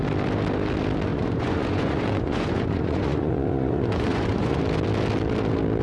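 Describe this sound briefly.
Heavy wind buffeting on the microphone while riding a motor scooter, with the scooter's engine running at a steady pitch underneath.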